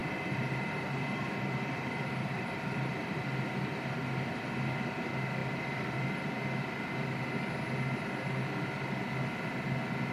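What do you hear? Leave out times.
Metro train standing at the platform with its doors open: its onboard equipment gives a steady hum with a fixed high whine.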